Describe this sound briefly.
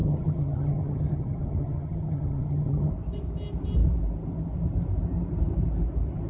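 Car cabin noise while driving: the engine and the tyres on the road make a steady low rumble.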